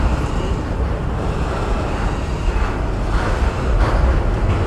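Freight train of autorack cars rolling past, steel wheels on rail giving a steady rolling noise, with wind on the microphone.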